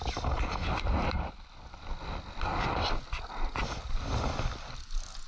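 Wind buffeting a body-worn camera's microphone as an uneven low rumble, with scattered clicks and rustles from clothing and the rod being handled.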